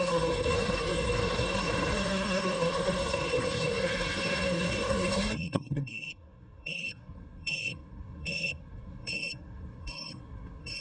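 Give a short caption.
GEPRC Mark 5 FPV quadcopter's motors and propellers whining, the pitch wavering with the throttle.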